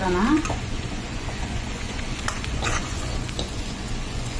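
Spiced chicken pieces sizzling as they fry down in oil in a black kadai, nearly done, with a few sharp clicks of a metal spatula against the pan.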